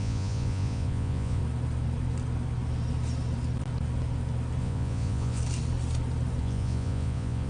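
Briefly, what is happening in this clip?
Steady low hum from a motor or appliance, with a few faint crackles as a man chews a microwaved quesadilla whose crust has gone hard.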